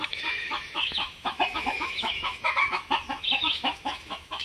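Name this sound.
chicken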